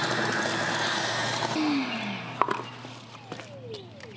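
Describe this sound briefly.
Milwaukee M12 FUEL 12-volt cordless wet/dry vacuum running with a steady whine and rushing air.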